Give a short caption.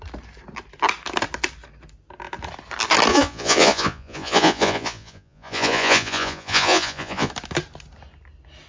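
Inflated latex modelling balloon rubbing and squeaking under the fingers as it is twisted and handled.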